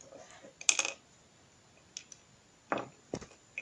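Small plastic toy figures and accessories being picked up and set down on a wooden shelf: a few light clicks and short scrapes, one about a second in and another near the end.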